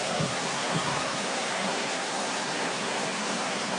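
The Sègre, a mountain river swollen with snowmelt, rushing and splashing over rocks in a steady, unbroken rush of water.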